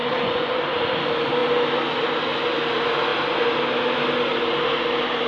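Steady hum of a railway locomotive: a constant humming tone over an even, fan-like rushing noise that does not change.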